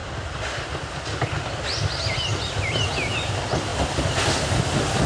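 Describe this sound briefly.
Steam locomotive hauling a passenger train, its running noise growing louder as it approaches.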